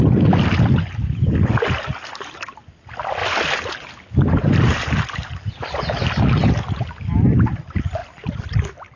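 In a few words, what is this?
wading water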